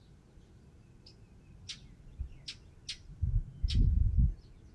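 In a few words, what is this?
mockingbird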